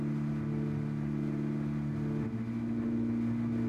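Yamaha 60 outboard motor running steadily at speed as the boat planes. Its pitch shifts lower and changes tone about two seconds in.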